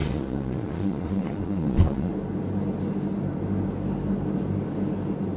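Steady low hum of a running household appliance, with a few light taps and one soft knock about one and a half seconds in.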